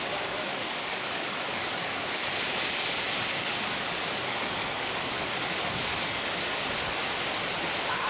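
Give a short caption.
Steady rushing of a fast, high-running mountain creek over rapids, an even hiss of white water.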